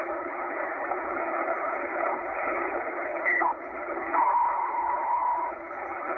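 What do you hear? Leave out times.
Shortwave receiver static from a Tecsun H-501X in upper sideband mode, tuned step by step up through the 13 MHz utility band: a steady hiss with no clear signal.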